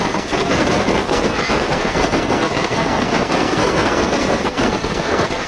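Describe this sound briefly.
Running noise of a moving express passenger train heard from an open coach door: steady wheel-on-rail rumble with dense rattling, and wind buffeting the microphone.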